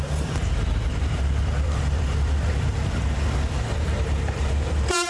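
Steady low rumble of a car ferry's engines as it comes in to the dock. A short horn blast sounds about four and a half seconds in.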